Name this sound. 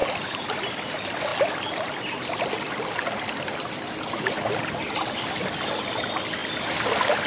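water lapping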